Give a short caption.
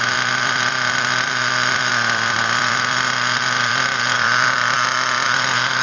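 Ansmann Virus 2.0 buggy's .28 BigBlock two-stroke nitro engine running steadily at a fast idle during its first-tank break-in, its mixture being richened so that it runs rich.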